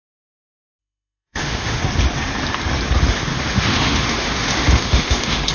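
Dead silence for about two seconds. Then outdoor ambience, mostly wind buffeting the microphone, with irregular low rumbling thumps.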